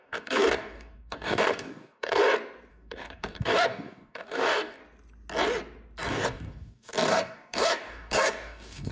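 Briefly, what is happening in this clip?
Flat hand file stroked back and forth across a small hardened 4140 steel AK magazine catch, deburring its edges.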